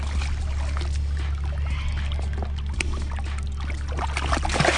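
Water trickling and lapping at a rocky bank over a steady low rumble. From about four seconds in, splashing grows louder as a hooked common carp thrashes in the shallows at the water's edge.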